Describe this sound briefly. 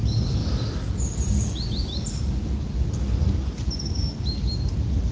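Small birds chirping: scattered short high calls.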